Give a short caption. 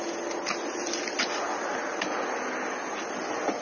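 Hoe blade chopping into hard, dry hillside soil as holes are dug for planting cassava.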